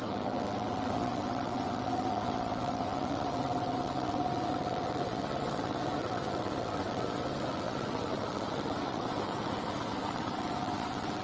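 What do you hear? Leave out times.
Mobile rice mill's engine running steadily, driving the milling machinery.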